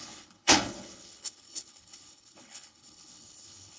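Bone-in tomahawk steak sizzling on a hot gas grill grate, with a sudden loud burst of sizzle about half a second in that dies away, then a steady quieter sizzle with a few faint ticks.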